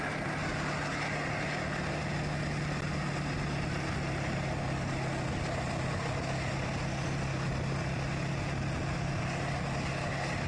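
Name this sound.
vehicle engine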